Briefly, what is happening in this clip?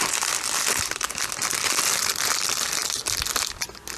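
Clear plastic wrapping on a pack of diamond painting drills crinkling as hands grip and turn it.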